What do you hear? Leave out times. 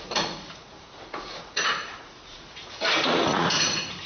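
Metal clanks and scraping as a permanent lifting magnet is unhooked from a spreader beam and lifted off a steel sheet.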